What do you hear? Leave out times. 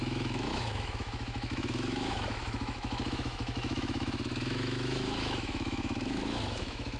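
Dirt bike engine running under throttle at a fairly steady pitch.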